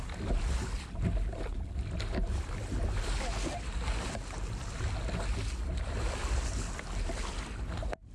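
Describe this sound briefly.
Wind buffeting the microphone over the splashes of a double-bladed kayak paddle dipping into the sea, stroke after stroke, with water washing against the hull.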